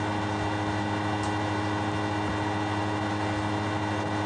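Steady electrical mains hum with a faint hiss, the recording's background noise, with no other sound apart from a faint tick about one and a half seconds in.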